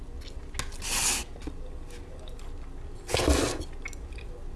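A person eating cheesecake from a spoon: soft mouth and chewing sounds with small clicks, a breathy hiss about half a second in, and a sharp knock about three seconds in.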